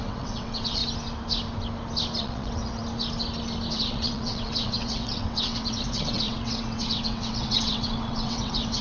McCollister Blvd, Iowa City, IA, USA - Terry Trueblood entrance
This recording was taken at the entrance to the trail at the Terry Trueblood Recreation Area in Iowa City on a rather gloomy day. The majority of what you hear at this point on the trail will be birds as well as some traffic on the nearby road. This was recorded with a Tascam DR-100MKIII.
29 April 2019